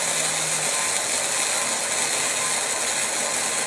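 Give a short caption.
Flux-core wire-feed welding arc from a Lincoln Pro MIG 140, running steadily and spatter-heavy without shielding gas.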